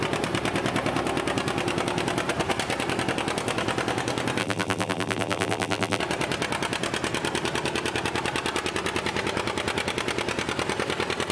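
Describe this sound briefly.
A John Deere pulling tractor's engine running hard under full load as it drags a weight-transfer sled down the track, a fast, even stream of exhaust pulses.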